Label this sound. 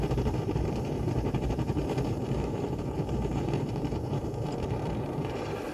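camping stove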